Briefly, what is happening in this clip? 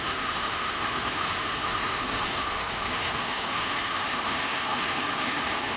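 Garden hose spray nozzle jetting water into a plastic bucket, a steady rushing splash.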